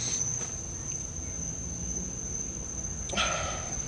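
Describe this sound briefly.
Steady high-pitched chirring of night insects such as crickets.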